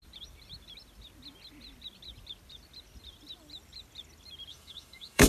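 A single rifle shot from a CZ 550 chambered in .300 Win Mag: one sharp, very loud crack about five seconds in, followed by a short low rumbling echo. Before it, a bird chirps quickly and steadily, about four chirps a second.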